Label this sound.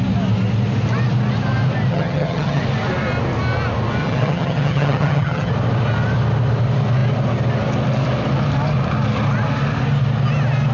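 race car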